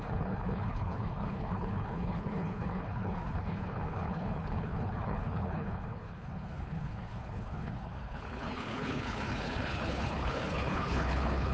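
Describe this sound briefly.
Steady wind rush buffeting a handlebar-mounted camera's microphone, with tyre noise, as a road bike rolls along.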